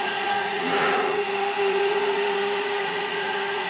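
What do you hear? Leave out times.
CNC router running a program without cutting: its spindle gives a steady, constant whine while the servo-driven axes move, with a handful of short swells in the sound as the machine changes moves.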